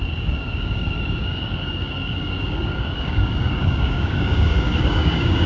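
Greater Anglia Class 720 Aventra electric multiple unit drawing along the platform past the listener. A steady whine from its electric traction equipment sits over a rumble of wheels on rail, and the rumble grows louder as the train comes level.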